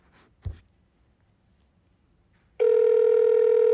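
Steady telephone line tone through a phone's speaker on a call being put through from a supermarket's automated phone menu: one held pitch with overtones, starting near the three-second mark and lasting about two seconds, after a faint knock and a near-silent pause.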